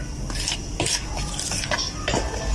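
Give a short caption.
Metal spoon scraping and tapping against a plastic mixing bowl as flour is stirred gently into thick cake batter, in scattered soft clicks and scrapes.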